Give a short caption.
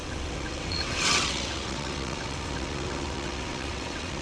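Steady low rumble of a car's engine and tyres heard from inside the cabin while driving slowly.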